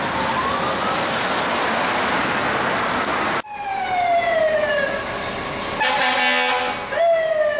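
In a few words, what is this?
fire engine siren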